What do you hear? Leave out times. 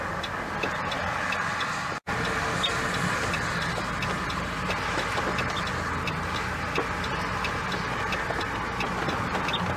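Strong thunderstorm wind rushing steadily through tall grass and trees, with scattered light ticks.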